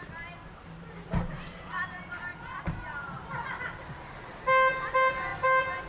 Grevenbroich Am Sodbach, Grevenbroich, Deutschland - Parking spot
Traffic jam in the parking lot
Grevenbroich, Germany